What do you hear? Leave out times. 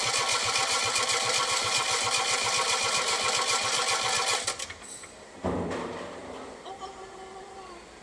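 Starter motor cranking an Isuzu 3AD1 three-cylinder diesel.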